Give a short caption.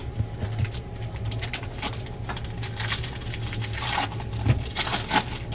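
Trading cards being handled and flipped through by hand: soft rustling and light clicking of card stock.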